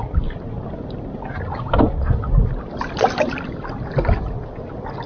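Small fishing boat on the water, with a low steady noise of water and wind and a couple of short knocks against the boat about two and three seconds in.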